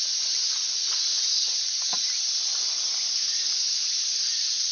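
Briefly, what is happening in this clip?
A dense, steady high-pitched chorus of cicadas in the surrounding summer forest, unbroken throughout.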